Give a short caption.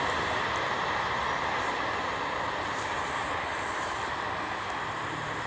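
Airbus A320 jet airliner landing.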